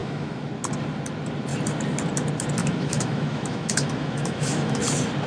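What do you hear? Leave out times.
Typing on a computer keyboard: irregular, scattered key clicks as code is entered, over a faint steady low hum.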